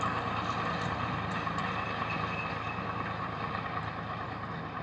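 Ursus C-360-3P tractor's three-cylinder Perkins diesel running steadily under load while pulling a rotary hay rake, heard from a distance and slowly fading toward the end.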